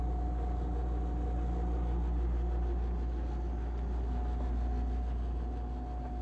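Steady low machine hum with a constant thin whine above it, starting abruptly just after a brief dropout and holding unchanged throughout.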